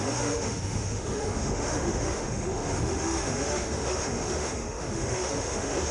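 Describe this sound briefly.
Dirt super late model's V8 race engine heard from inside the cockpit, revving up and down in pitch as the throttle is worked through the turns, with several brief lifts off the throttle.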